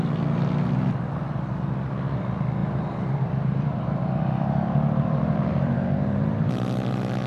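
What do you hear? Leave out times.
Several small racing kart engines running together, their pitches rising and falling as the karts speed up and slow down through the corners.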